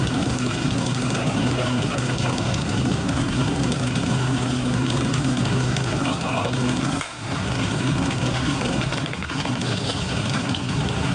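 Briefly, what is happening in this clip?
Portable fire pump engine running steadily.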